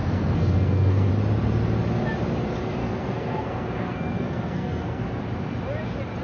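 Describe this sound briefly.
Street traffic noise.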